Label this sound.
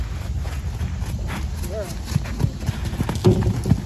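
horse hooves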